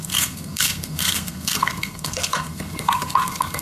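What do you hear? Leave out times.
A spoon tapping and clinking against a glass measuring cup as chili-powder seasoning is added and mixed, in a quick run of small clinks.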